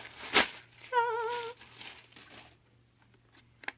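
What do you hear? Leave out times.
A clear plastic bag crinkling and rustling as a single-serve coffee maker is pulled out of it.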